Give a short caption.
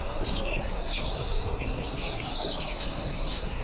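Small songbirds calling and singing: fast series of high, repeated notes.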